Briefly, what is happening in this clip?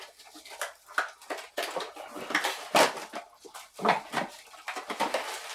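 Crinkling, rustling and tearing of small cardboard mystery-figure boxes and the foil bags inside as two people open them by hand, a run of irregular crackles with a few louder rips.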